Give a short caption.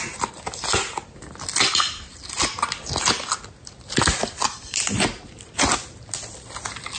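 Glossy slime mixed with soft clay being kneaded and stretched by hand.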